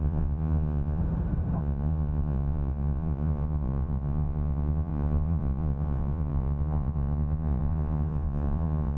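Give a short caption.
Vehicle driving at a steady pace: continuous low engine and tyre noise, unchanging, with no sudden events.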